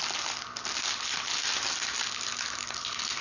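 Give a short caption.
Foil pouches of Pop-Tarts toaster pastries crinkling in bursts as they are handled and one is pulled open.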